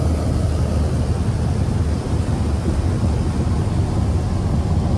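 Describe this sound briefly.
Cabin noise of a small propeller plane rolling fast along the runway: a loud, steady low drone of engine, propeller and wheels heard from inside.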